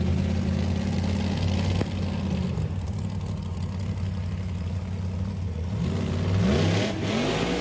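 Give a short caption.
1,500-horsepower competition monster truck engine running steadily.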